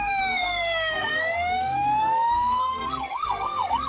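Ambulance siren sounding two patterns at once: a fast up-and-down warble, about three cycles a second, over a slow wail that falls, rises and falls again. It starts abruptly.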